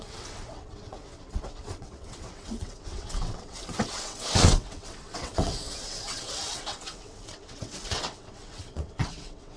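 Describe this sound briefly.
A cardboard shipping case being opened and unpacked: cardboard and plastic wrap rustle and scrape, with irregular sharp knocks as the shrink-wrapped boxes inside are handled and set down.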